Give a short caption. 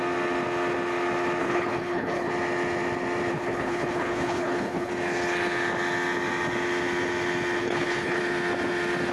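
Yamaha 115 outboard motor running at a steady high speed, pushing a speedboat, with water rushing and spraying along the hull.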